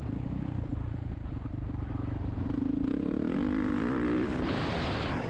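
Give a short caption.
Dirt bike engine revving up and down repeatedly as it is ridden around a motocross track, the pitch rising under throttle and falling off between sections.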